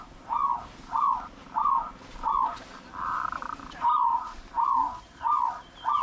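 A bird calling over and over: short calls that rise and fall in pitch, repeated about every two-thirds of a second, with one longer, even-pitched call about three seconds in.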